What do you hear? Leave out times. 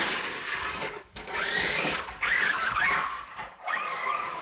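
Losi DBXL-E 2.0 electric 1/5-scale RC buggy's brushless motor and drivetrain whining, the pitch rising and falling with repeated bursts of throttle as it drives over grass and a dirt jump.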